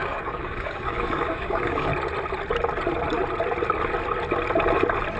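Water rushing and gurgling around a submerged camera, an even muffled wash with faint scattered crackles.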